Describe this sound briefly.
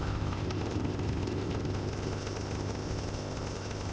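Go-kart engine running hard as it laps, heard from the driver's helmet.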